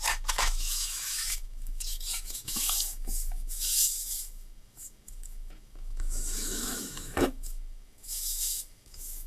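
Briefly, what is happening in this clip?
A sheet of paper rustling and crinkling in irregular bursts as it is folded in half and creased by hand, with short sharper crackles as the folds are pressed down.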